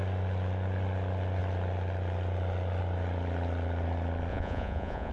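Mercedes-Benz MB Trac 1500 tractor's six-cylinder turbodiesel running steadily at low revs, the engine note rising slightly about halfway through.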